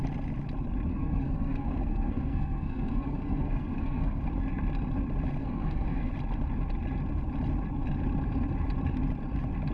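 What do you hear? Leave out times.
Steady low rumble of wind on a GoPro's microphone while cycling, mixed with the bicycle's tyres rolling on a paved path.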